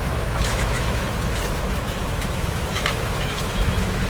Zhongzheng 2nd Rd., Yingge Dist., New Taipei City - In the bamboo forest
In the bamboo forest, Traffic Sound, Traveling by train
Zoom H4n XY+Rode NT4